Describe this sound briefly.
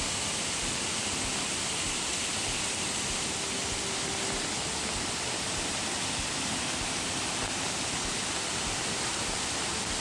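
Steady rush of Ramboda Falls, a tall waterfall in heavy flow, its water high after the rain.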